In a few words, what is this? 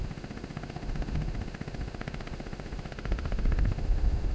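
engine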